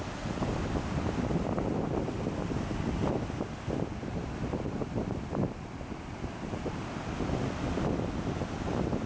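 Wind buffeting the microphone in uneven gusts, over the continuous rush of surf breaking on a rocky shore.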